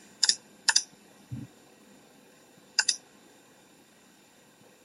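Computer mouse button clicked four times, three in quick succession and one more about two seconds later, each a quick double tick of press and release, as a filter dropdown is opened and closed. A soft low thump comes between the third and fourth clicks.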